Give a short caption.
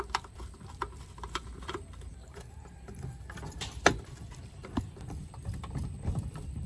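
Hand screwdriver driving screws and a power transformer being fitted into a steel amplifier chassis: scattered light clicks and knocks of metal on metal.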